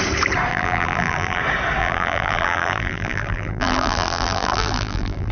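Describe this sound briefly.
Small RC jet boat running on a pond: the water jet churning and splashing, with a faint whine from its brushless motor. The boat is overloaded and sits too low in the water.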